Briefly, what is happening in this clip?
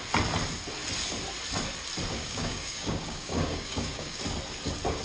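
Beef sizzling in a hot frying pan: a steady hiss broken by irregular crackles and pops.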